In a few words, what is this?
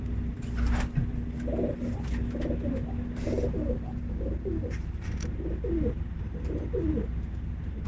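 pigeon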